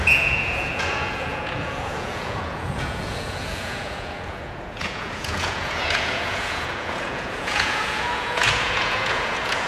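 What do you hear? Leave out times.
Ice hockey game sounds in an arena: sticks and puck knocking and thudding against the boards, with voices of spectators and players calling out throughout.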